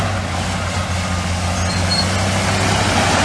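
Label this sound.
diesel engine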